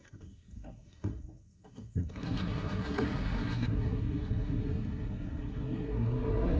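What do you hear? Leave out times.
A few knocks and clatter.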